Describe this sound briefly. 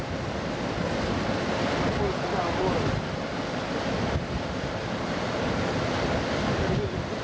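Wind buffeting the camcorder microphone over the steady rush of sea water along a moving ship, a continuous noise with no clear breaks.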